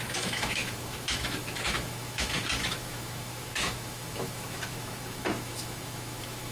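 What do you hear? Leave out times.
Computer keyboard keys tapped in short irregular runs.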